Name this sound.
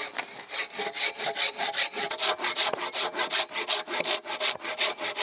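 handsaw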